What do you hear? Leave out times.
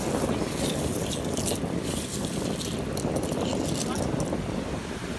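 Small waves washing up on a sandy shore with wind on the microphone.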